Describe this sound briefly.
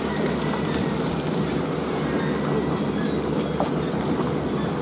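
Engine of a rigid inflatable boat running steadily under way, with wind and water rush.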